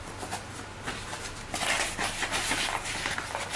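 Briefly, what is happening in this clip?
Paper rustling and scraping as small notepad sheets are slid into a cardstock pocket of a scrapbook album and the pages are handled.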